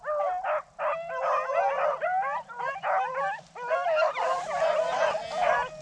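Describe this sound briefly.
A pack of rabbit hounds in full cry on a running rabbit: many dogs baying and yelping over one another.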